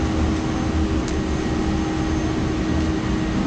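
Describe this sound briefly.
Steady drone of air-handling or refrigeration machinery with a constant hum, and a few faint clicks and knocks.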